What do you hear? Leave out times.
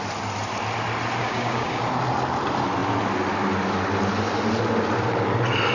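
An engine runs steadily over a broad rushing noise.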